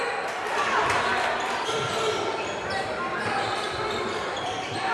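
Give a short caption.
Live game sound in a large gym: a basketball bouncing on a hardwood court amid indistinct spectator chatter and shouts.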